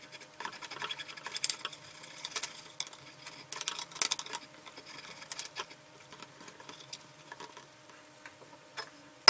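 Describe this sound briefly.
Small clicks, taps and rustles of electrical cable and small parts being handled against a metal lamp shade during rewiring, with a few louder knocks.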